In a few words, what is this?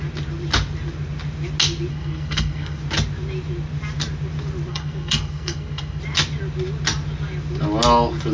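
trading cards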